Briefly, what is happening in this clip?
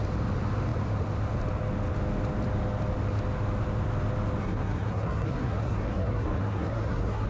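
Bass boat running at full speed on its 300XS outboard: a steady, unchanging engine drone with a constant rush of wind and water over it.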